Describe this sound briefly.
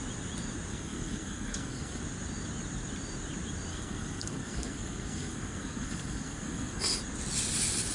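Insects chirping in outdoor ambience.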